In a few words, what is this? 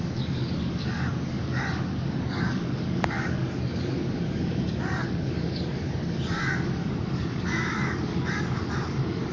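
bird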